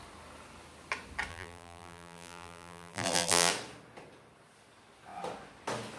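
Metal hand tools being handled: a few sharp clinks, then a loud clatter of metal on metal lasting under a second about three seconds in, and a couple more knocks near the end.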